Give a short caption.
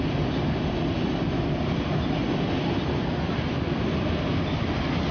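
Loaded autorack cars of a CSX freight train rolling past in a steady rumble of wheels on rail.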